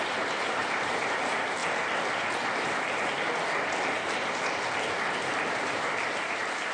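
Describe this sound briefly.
Concert audience applauding.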